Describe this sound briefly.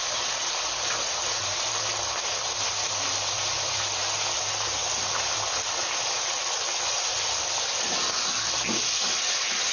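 Catla fish head pieces sizzling steadily as they shallow-fry in hot oil in a kadai.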